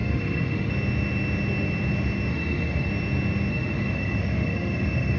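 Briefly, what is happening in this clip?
Steady noise of a heavy tropical downpour mixed with the constant low rumble of traffic on an elevated highway.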